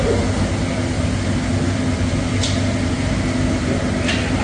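A steady low hum, with two short hisses about two and a half and four seconds in.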